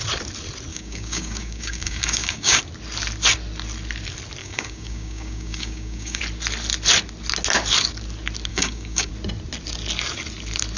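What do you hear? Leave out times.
Hands pressing and stretching glossy slime loaded with sequins and glitter in a glass dish, giving sharp pops, clicks and crackles.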